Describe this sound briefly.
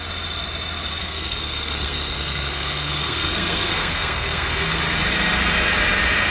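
MTZ Belarus 1523.3 tractor's diesel engine running steadily under load while pulling a plough through the field, getting gradually louder as the tractor comes closer.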